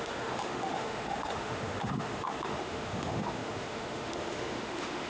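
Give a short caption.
Labrador puppy playing with a small plastic bottle on concrete: scattered light clicks and taps as it mouths and knocks the bottle and scrabbles on the pavement.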